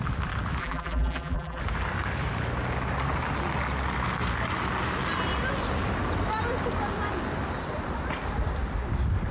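City street ambience: a steady low rumble of traffic, with footsteps on the pavement and passers-by talking in the background.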